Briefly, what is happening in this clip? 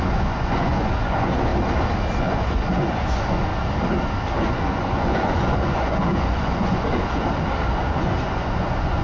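Inside the car of a JR Joetsu Line train running along the line: a steady rumble of wheels on rail.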